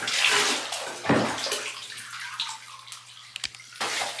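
Water splashing in a bathtub as a small dog is washed and rinsed by hand, with a sudden surge about a second in and louder splashing again near the end.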